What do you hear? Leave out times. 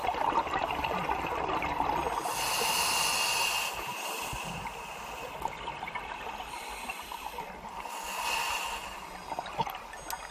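A scuba diver breathing through a regulator underwater.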